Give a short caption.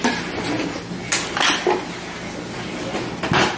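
Scattered light knocks and clinks of a spoon and a silicone suction plate against a plastic highchair tray.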